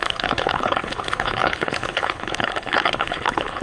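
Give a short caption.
Heavy rain, its drops striking the cycle camera in many quick, irregular taps over a steady wet hiss.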